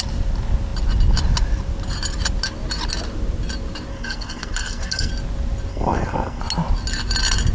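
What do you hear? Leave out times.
Metal climbing gear on a harness rack, carabiners, cams and quickdraws, jingling and clinking in several short bursts as the climber moves and clips in.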